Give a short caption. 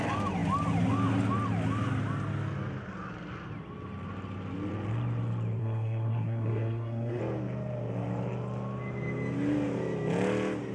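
Off-road desert race truck and buggy engines running hard, the revs rising and falling quickly and repeatedly as the throttle works over rough dirt.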